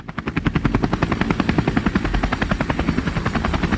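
A rapid, even pulsing, about eight or nine beats a second, like a rotor chop. It fades in over the first half second, with a faint steady high whine under it.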